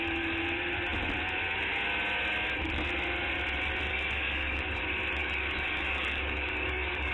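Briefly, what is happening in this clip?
Club Formula Indy open-wheel race car's engine running hard at track speed, heard onboard.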